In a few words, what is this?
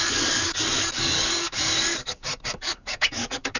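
drill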